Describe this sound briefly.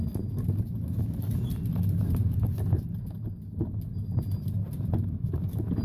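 Hard plastic wheels of a Little Tikes ride-on toy car rolling over concrete: a steady rumble with irregular clicks and knocks.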